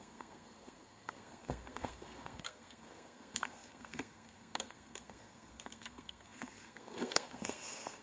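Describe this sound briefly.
Irregular small clicks and taps, spaced unevenly.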